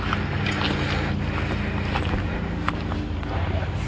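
Footsteps in flip-flops on grass and light clicks of a plastic bottle and hose being handled, over a steady low hum.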